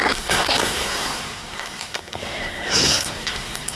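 Fabric rustling and a few light clicks as a camera is handled, then a short sniff about three seconds in.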